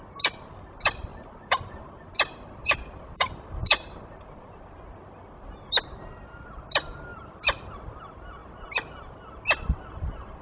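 Peregrine falcon giving a series of short, sharp calls, about two a second at first, then more spaced out with pauses between them.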